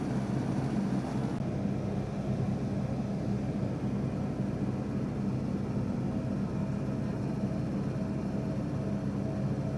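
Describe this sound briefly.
A steady low mechanical hum with a few steady low tones under it, of the kind a ventilation fan or air-conditioning unit makes.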